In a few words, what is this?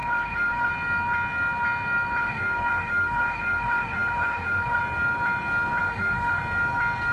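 level crossing bell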